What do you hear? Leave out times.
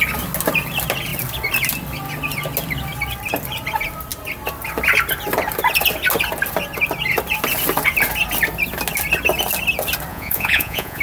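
A group of baby chicks peeping continuously while they feed.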